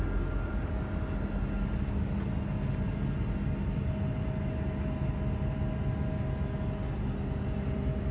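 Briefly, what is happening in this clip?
Container ship's engine-room machinery running: a loud, steady deep rumble with a few steady hums over it.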